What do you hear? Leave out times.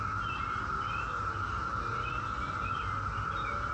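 Chorus of Brood X periodical cicadas: a steady, unbroken drone, with a few short bird chirps over it.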